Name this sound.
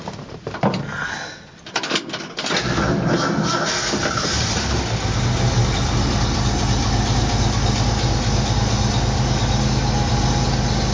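truck engine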